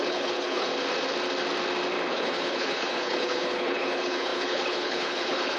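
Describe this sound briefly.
Steady machinery noise: a loud, even hiss with a faint steady hum running under it.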